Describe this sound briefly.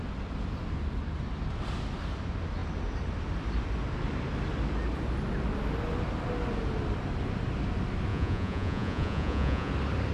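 Steady city road traffic: cars, vans and buses passing on a busy street, a continuous wash of noise with a deep rumble.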